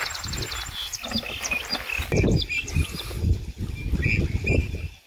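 Small birds chirping and calling, with a quick trill near the start. Gusts of wind buffet the microphone in uneven low rumbles.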